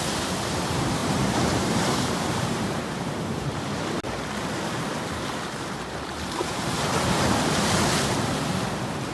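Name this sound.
ocean waves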